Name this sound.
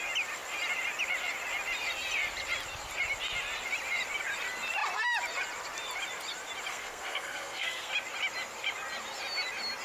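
screamer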